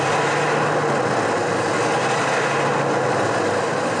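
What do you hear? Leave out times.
Dodge van's V8 idling steadily with its engine cover off, warmed up close to operating temperature, under the even rush of the air conditioner blowing on full.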